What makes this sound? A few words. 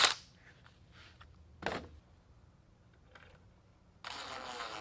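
cordless drill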